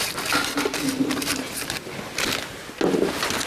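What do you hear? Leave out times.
Thin plastic film crinkling and rustling as it is pulled out and handled by hand.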